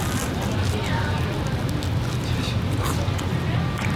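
A bite of crispy-shelled hotteok being chewed close to the microphone, with a few faint crunches, over a steady low background hum.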